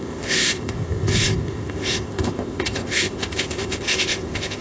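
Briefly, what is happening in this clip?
A soft pastel stick scratching across paper in short strokes, faint: a few separate strokes.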